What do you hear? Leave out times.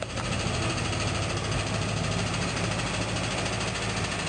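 Old Plymouth V8 idling steadily after a light rebuild, with a ticking noise in its running that the owner thinks comes from the oil pan.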